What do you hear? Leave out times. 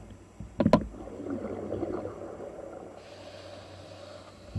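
Scuba diver breathing underwater through a regulator.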